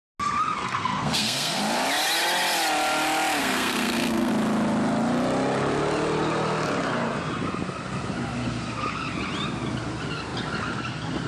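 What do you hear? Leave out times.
Pickup truck doing a burnout.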